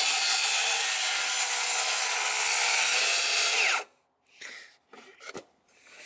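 Milwaukee M18 brushless 7-1/4" cordless circular saw running at speed and cutting through a wooden board, a steady loud whine with sawing noise. It stops abruptly about four seconds in, followed by faint handling knocks.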